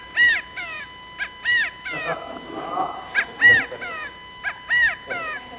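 Recording of a California quail giving its three-note 'chi-ca-go' call about four times, played back faintly.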